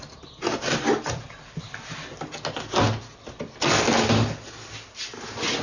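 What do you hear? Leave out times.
A large cardboard box being opened by hand: a knife slitting the packing tape and stiff cardboard flaps being pulled back, scraping and rustling.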